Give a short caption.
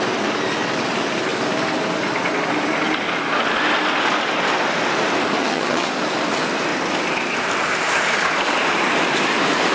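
Wooden roller coaster train running over its wooden track: a steady rushing rumble that swells louder a few times as the cars pass.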